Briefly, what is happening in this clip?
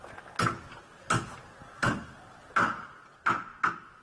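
Wooden boards knocking.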